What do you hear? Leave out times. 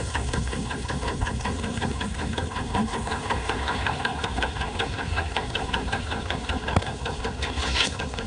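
Antique Schoenner toy steam engine with a vertical brass boiler running.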